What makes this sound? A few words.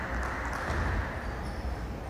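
crowd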